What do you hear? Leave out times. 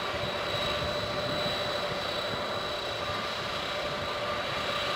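The four General Electric TF39 turbofan engines of a Lockheed C-5A Galaxy running on the ground: a steady jet whine with several high tones over a low rumble.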